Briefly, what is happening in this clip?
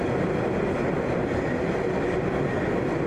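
Inside a Sendai Subway Namboku Line 1000-series car (Mitsubishi IGBT-VVVF) running between stations: a steady rumble of wheels on rails and running gear.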